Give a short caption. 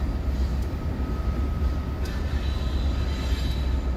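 Freight train crossing a steel trestle overhead.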